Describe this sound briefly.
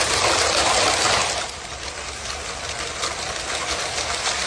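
LEGO train running on plastic track, its wheels and motor making a fast, steady clatter.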